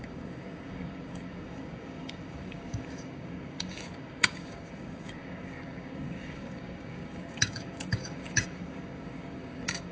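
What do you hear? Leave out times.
Metal fork clinking and scraping against a dinner plate while picking up mixed vegetables: scattered sharp clicks, several in quick clusters, over a steady low hum.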